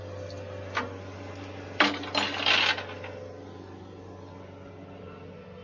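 Bobcat T190 compact track loader's diesel engine running steadily, with a sharp click about half a second in and a loud metallic clatter lasting about a second, starting about one and a half seconds in.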